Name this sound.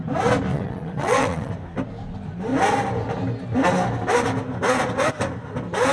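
car engine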